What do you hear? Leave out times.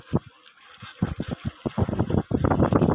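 Uneven low rumbling and buffeting from a moving vehicle, heard through the phone microphone in gusts.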